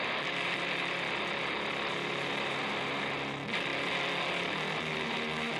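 Electric guitar played through a Grassman fuzz pedal into a Fender Hot Rod Deluxe amp's overdriven channel: a dense, noisy fuzz texture, steady in level, with hardly any distinct notes.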